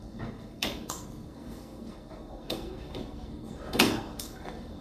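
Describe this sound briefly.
Irregular scrapes and clicks as a hooked knife and fingers work along the metal frame of an LCD TV panel, lifting off adhesive tape.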